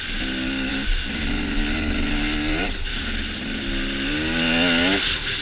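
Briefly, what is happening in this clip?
Enduro motorcycle engine revving hard, its pitch climbing and dropping back again and again as the rider accelerates and backs off over the dirt track, heard on board with wind rushing on the microphone.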